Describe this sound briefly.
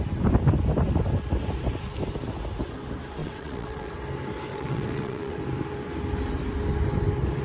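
Wind buffeting the microphone and water rushing past the hull of a catamaran under way, with a low steady hum underneath.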